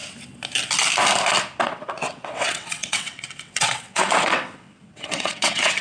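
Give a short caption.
Cardboard earring display cards being handled and shuffled, rubbing and scraping in about five bursts, with small clinks from oxidised silver jhumka earrings.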